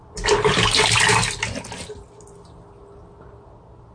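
Water splashing at a bathroom sink as a face is rinsed with the hands, one burst of about a second and a half that trails off, then only faint background.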